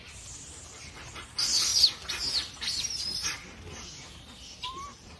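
Shrill animal calls: a burst of high squeals with falling pitch lasting about two seconds, starting a moment in, then a single short chirp near the end.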